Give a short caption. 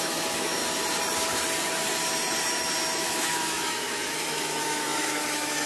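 A couple of brief knocks.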